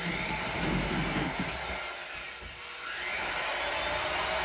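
Corded electric drill running continuously while it is used to take down a wall cabinet. Its motor whine drops in pitch and then climbs back up partway through.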